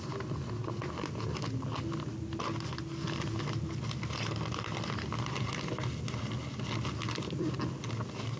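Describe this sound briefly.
Paper rustling and crinkling as a sheet is folded and pressed flat by hand on a tabletop, with scattered small taps and clicks.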